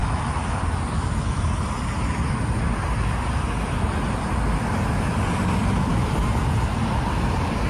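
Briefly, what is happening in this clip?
Wind buffeting the microphone outdoors.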